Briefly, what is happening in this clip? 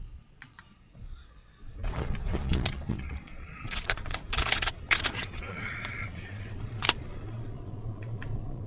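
Inside a moving vehicle: scattered sharp clicks.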